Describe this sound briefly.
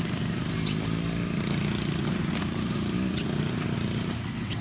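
A vehicle engine running steadily, a low humming drone with little change in speed.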